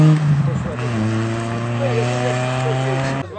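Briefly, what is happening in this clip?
Rally cars driven hard on a tarmac stage, engines revving up through the gears with the pitch climbing and dropping back at each shift.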